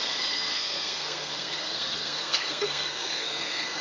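Small quadcopter's electric motors and propellers whirring in a steady high-pitched whine as it flies low over the ground.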